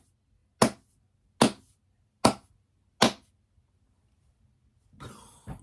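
A man's slow clap: five single hand claps, evenly spaced a little under a second apart, then stopping.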